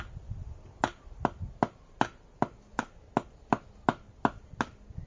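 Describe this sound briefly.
A short wooden baton knocking on the top of a fresh forked wooden stake, driving it into the ground.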